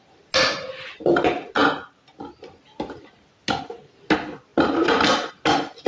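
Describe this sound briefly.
Wooden spoon stirring and scraping dry bread crumbs in a plastic food processor bowl, with irregular soft scrapes and knocks.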